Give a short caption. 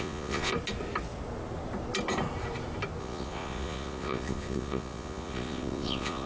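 Irregular metal clinks and knocks, about ten in all, as a stuck driveshaft U-joint is worked in a bench vise, over a steady low hum.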